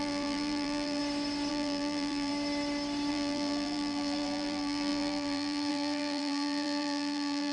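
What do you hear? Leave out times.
CNC router running as its spindle-mounted bit engraves lines into MDF, a steady machine whine made of several held tones.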